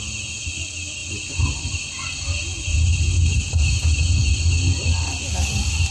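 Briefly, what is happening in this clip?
A steady chorus of crickets and other insects chirping.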